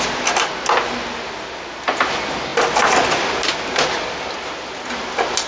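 Irregular sharp clicks and light knocks of a VGA cable plug being fitted into the port at the back of a computer monitor while the monitor is handled, about a dozen in all.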